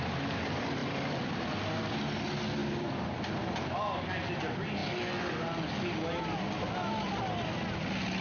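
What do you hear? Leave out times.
A pack of enduro stock cars racing, many engines running hard at once. Their pitches rise and fall as the cars lap and pass, making a steady, dense wash of engine noise.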